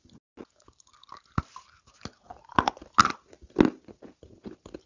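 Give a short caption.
Close-miked ASMR eating sounds: cream biscuits being bitten and chewed, with irregular crunching clicks throughout.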